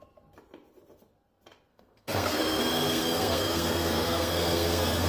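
A few faint plastic clicks as the lid and motor unit go onto a Black+Decker electric mini chopper. About two seconds in, its motor starts suddenly and runs steadily with a low hum, blending fried onions and yogurt into a paste.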